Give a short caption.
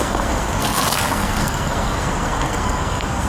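Water sloshing and splashing as a hooked common carp swirls at the surface and is scooped into a landing net, over a steady background hiss.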